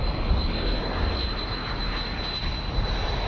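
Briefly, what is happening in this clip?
Boeing 727-200 jet airliner on landing approach, its three Pratt & Whitney JT8D engines running with a high steady whine.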